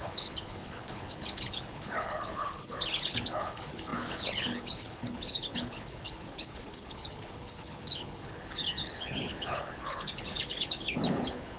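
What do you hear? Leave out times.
European robin singing.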